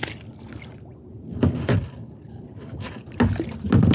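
Scattered knocks and thumps of gear against a kayak as a jug fishing line is hauled in by hand, the loudest cluster of several sharp knocks coming about three seconds in.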